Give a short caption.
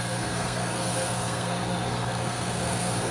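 Compressed-air paint spray gun hissing as base coat is sprayed onto a car bumper, the hiss swelling and easing with each pass, over a steady machine hum.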